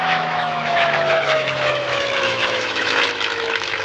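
North American P-51 Mustang's Packard Merlin V-12 engine and propeller droning through a flypast, the note falling steadily in pitch as the aircraft passes.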